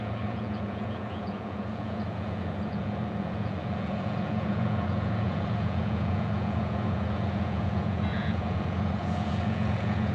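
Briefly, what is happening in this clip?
Norfolk Southern double-stack intermodal freight train approaching behind two diesel locomotives, their engines a steady drone that grows louder as they near.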